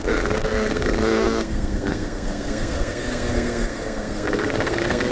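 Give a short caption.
Yamaha F1ZR's 110 cc single-cylinder two-stroke engine running hard under way, its pitch climbing as it revs out and dropping back several times, as at gear changes.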